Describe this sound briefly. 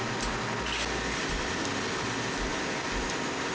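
Press brake bending steel sheet in a fabrication shop: a steady mechanical din with irregular low thuds and a few sharp metallic clanks.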